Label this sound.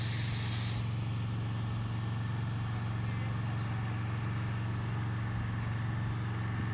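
engine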